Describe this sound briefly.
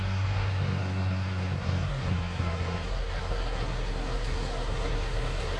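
Tractor engine running steadily.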